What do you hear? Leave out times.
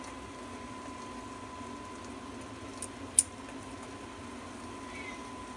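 Kitchen cooking sounds.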